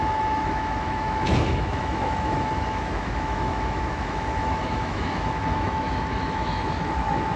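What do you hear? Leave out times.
Odakyu 8000 series electric train standing at the platform, its equipment giving a steady high hum over a steady rush.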